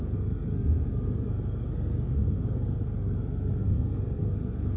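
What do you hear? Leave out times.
Low steady rumble inside a car cabin.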